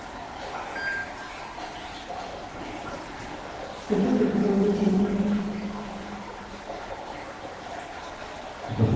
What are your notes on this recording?
Discussing about the way we will take into the underground mine. There's so much reverb that it's difficult to understand one word of what we say.